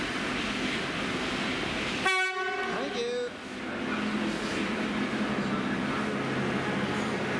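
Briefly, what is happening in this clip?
Colas Rail track tamping machine approaching and passing, its diesel engine running steadily.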